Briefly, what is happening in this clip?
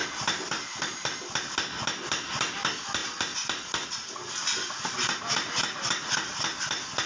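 50 kg power hammer pounding a red-hot steel blank on its anvil.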